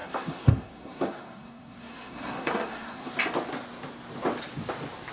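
Scattered knocks and thumps of people moving about a small room: footsteps, handling noises and someone sitting down on a bed, the loudest a dull thump under a second in. A faint steady hum runs underneath.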